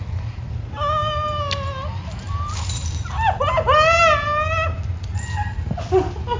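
A young woman's high-pitched whimpering cries: a short one, then a longer one that wavers up and down about halfway through, and a brief one near the end. A low steady rumble runs underneath.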